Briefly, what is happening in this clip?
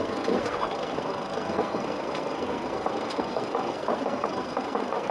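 Cockpit noise of a Boeing 737-500 taxiing.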